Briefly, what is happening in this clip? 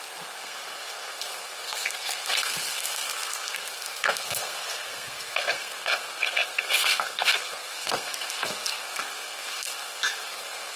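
Intermittent clinks and knocks of metal pots and kitchen utensils being handled.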